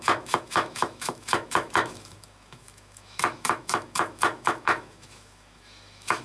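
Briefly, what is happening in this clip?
Chef's knife mincing onion on a bamboo cutting board.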